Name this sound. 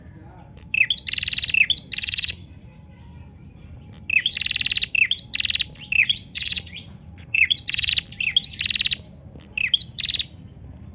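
bird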